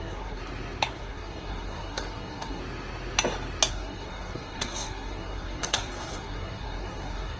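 Knife blade clicking against a small glass bowl as a block of butter is cut into small pieces: about seven light, sharp clicks at uneven intervals over a faint steady hum.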